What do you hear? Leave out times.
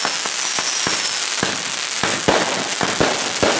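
Consumer fireworks going off: rockets bursting amid dense, rapid crackling and firecracker bangs.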